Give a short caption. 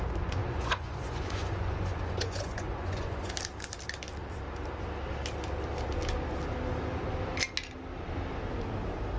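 Sharp metallic clicks, taps and scrapes from a metal Plasti Dip can being pried open and handled against a glass jar.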